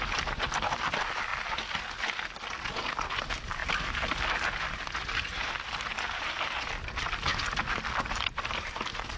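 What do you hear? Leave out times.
Mountain bike tyres crunching and skidding over loose rock and gravel on a rough descent, with the bike rattling and knocking over the bumps as a dense, continuous crackle.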